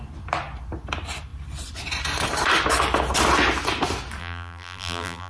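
Picture book's paper pages rustling as they are handled and turned, with a few light clicks, mostly in the middle.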